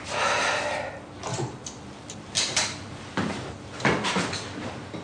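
Rustling and light knocks of items being handled and packed into a bag on the floor, with a longer rustle about half a second in and a sharper click near the end.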